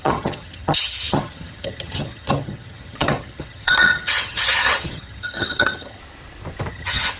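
Short bursts of compressed air hissing from a blow gun nozzle pressed into a brake caliper's fluid inlet, blowing the caliper pistons out of their bores. There are three bursts, the longest in the middle, between sharp knocks and clicks from the metal caliper being handled.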